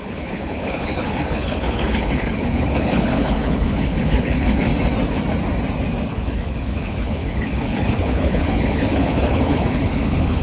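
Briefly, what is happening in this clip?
A freight train's cars (tank cars, covered hoppers and boxcars) rolling past on steel wheels and rail: a loud, steady rolling noise of wheels on track.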